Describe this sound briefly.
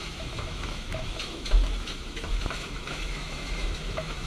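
Steady hissing spray of a fire hose, with water sizzling on burning material, and a few dull thumps.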